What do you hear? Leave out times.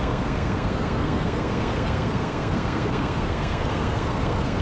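River rapids and a waterfall rushing over rock ledges.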